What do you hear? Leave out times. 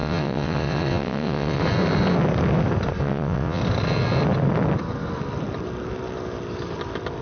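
Jianshe engine under way, revving up and easing off again and again with the throttle, its pitch rising and falling.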